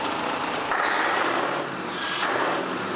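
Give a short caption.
Scania 143M 450's V8 diesel being revved in repeated short blips.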